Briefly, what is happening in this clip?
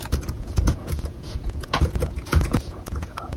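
Typing on a 2011 MacBook Pro's built-in keyboard: a run of irregular key clicks.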